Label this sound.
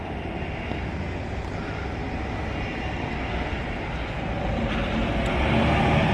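truck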